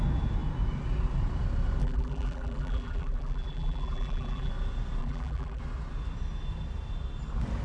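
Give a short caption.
Low, steady rumble of a car's engine and tyres heard from inside the cabin while driving slowly in traffic, with faint high tones coming and going over it.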